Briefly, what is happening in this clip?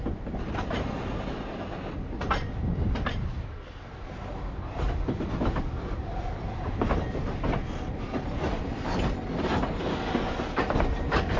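Narrow-gauge steam train running on its line: the wheels clatter over the rails with a steady rumble and frequent irregular knocks from the carriages.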